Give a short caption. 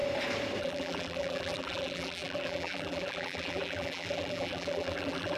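EF65 electric locomotive hauling a train of rail-carrying flat wagons past. The wagons' wheels rumble on the track and clack at irregular intervals over rail joints.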